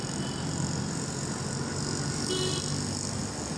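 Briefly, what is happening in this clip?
Steady city road traffic noise.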